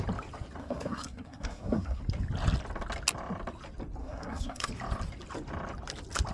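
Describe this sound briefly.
Sea water lapping and sloshing against the hull of a small outrigger boat, with scattered light clicks.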